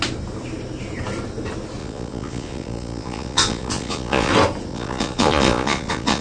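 Metal pots and utensils clinking and knocking on a steel gas stove, a quick run of sharp knocks starting about three and a half seconds in, over a low steady background hiss.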